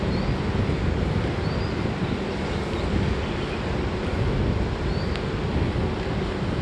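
Wind rumbling on a phone's microphone over a steady background of road traffic, with a few short high chirps scattered through it.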